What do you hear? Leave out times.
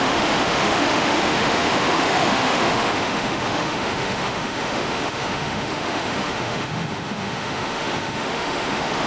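Loud, steady rush of a fast mountain river, the Bhagirathi.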